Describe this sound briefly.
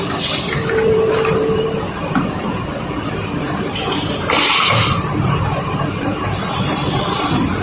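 SOC6028 curved-surface heat transfer printing machine working through a print cycle on a plastic bucket: a steady mechanical background broken by several short, sharp hisses.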